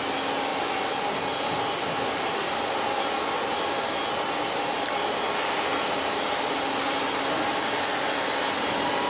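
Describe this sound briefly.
Automated overhead gantry of a pipe storage system travelling on its rails: steady running noise of drive motors and wheels with a constant hum.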